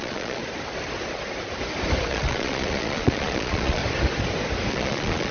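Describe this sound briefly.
Fast, swollen river rushing below a footbridge: a steady wash of water noise.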